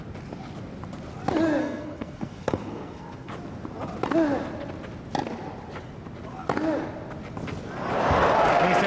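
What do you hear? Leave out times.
Two tennis rallies on a grass court: a series of sharp racket-on-ball strikes, many with a short grunt from the hitting player.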